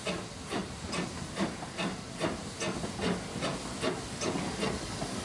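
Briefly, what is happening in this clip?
A1X 'Terrier' 0-6-0 tank locomotive pulling away with a train of vintage wooden coaches.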